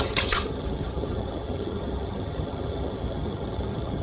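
A few brief clicks of tarot cards being handled in the first half-second, then a steady low room hum.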